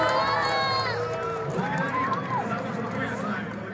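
A large group of children shouting and cheering together, many high voices overlapping, fading out toward the end.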